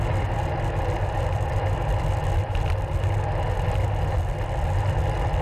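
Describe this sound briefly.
Steady low wind rumble and tyre noise from riding a road bike at speed, picked up by a handlebar-mounted action camera.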